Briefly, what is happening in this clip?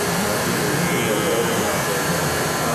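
Electric hair clipper with a 1½ guard running steadily while it fades a beard.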